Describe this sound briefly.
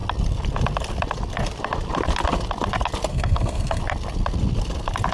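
Mountain bike clattering and rattling down a rocky dirt trail: dense, irregular clicks and knocks from the bike and tyres on stones and gravel over a low rumble.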